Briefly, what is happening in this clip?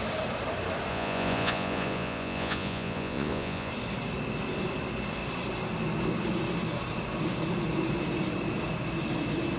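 Approaching freight train loaded with stone.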